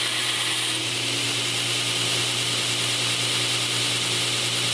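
Belt grinder running with a used 36-grit belt, grinding the 45-degree plunge cut into a 5160 steel knife blade held in a plunge line jig: a steady hiss over the motor's hum, the hum dropping slightly about half a second in.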